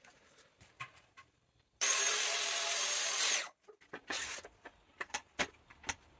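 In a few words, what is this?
track saw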